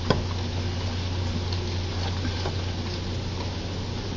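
A steady low hum with one sharp click about a third of a second in, then a few faint ticks, as a hand tool works the new lower crankshaft oil seal on a 25 hp Kawasaki engine to seat it straight.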